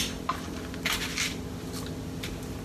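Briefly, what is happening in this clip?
Raw beef cubes being picked up and set down onto a paper plate by hand: a few scattered soft taps and rustles.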